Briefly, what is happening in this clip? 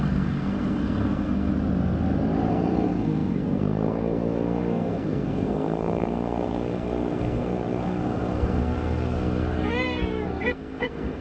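Wind rushing over the microphone of a moving bicycle.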